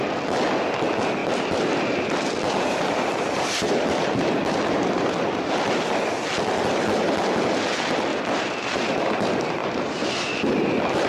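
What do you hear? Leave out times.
Dense New Year's Eve fireworks: many bangs and crackles overlapping without a break, with a few high whistles among them.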